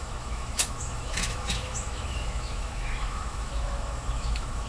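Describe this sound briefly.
A few sharp clicks and a strike.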